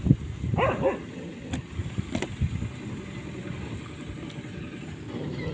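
A dog whines briefly, a short sliding cry about half a second in, followed by a few light knocks.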